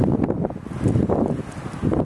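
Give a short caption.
Wind buffeting the microphone.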